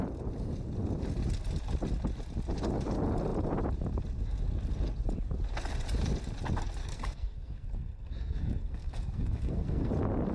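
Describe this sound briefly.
Downhill mountain bike descending a dirt and gravel trail: tyres rolling and crunching over the ground, the bike rattling and knocking unevenly over bumps, with wind rushing over the camera microphone.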